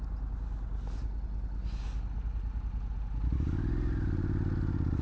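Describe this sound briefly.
Honda NC750X's parallel-twin engine running at low revs.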